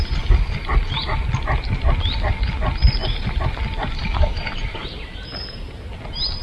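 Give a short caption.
A dog sniffing and snuffling close to the microphone while it noses around on the forest floor, with rustling underfoot and small birds chirping.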